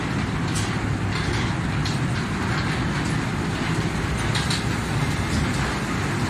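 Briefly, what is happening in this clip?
Small electric kids' party train running on its track: a steady low rumble of wheels on rail, with a handful of sharp clicks at irregular intervals.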